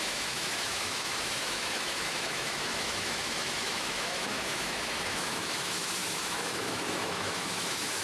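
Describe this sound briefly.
Mutton pieces sizzling in hot oil in a large steel kazan as a ladle stirs them, a steady loud hiss.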